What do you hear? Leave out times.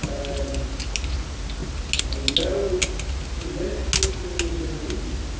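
Small, irregular clicks and taps as wiring plugs are worked off a circuit board in a paintball marker frame with a small tool, about eight in all.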